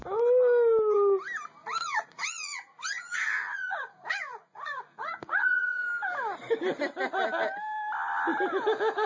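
Husky puppies howling: a long series of high, wavering howls and yips, each rising and falling in pitch. A brief low rumble sounds at the very start.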